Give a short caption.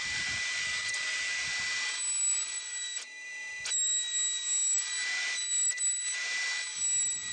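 Woodworking power tools running and cutting wood.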